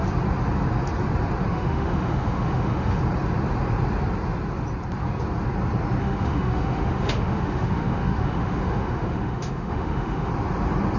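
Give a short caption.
Steady in-flight cabin noise of an Airbus A380, engine and airflow rumble heard from inside the cabin.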